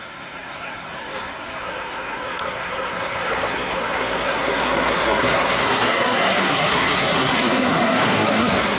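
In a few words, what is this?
pickup truck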